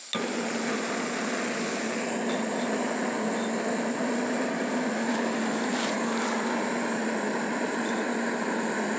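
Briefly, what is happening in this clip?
Canister-top backpacking gas stove on an isobutane canister: gas hissing on, two sharp clicks.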